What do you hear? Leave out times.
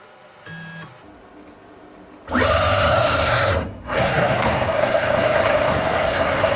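A home-built CNC milling machine's axes, driven by closed-loop stepper motors through belts and ball screws, traversing in two powered moves.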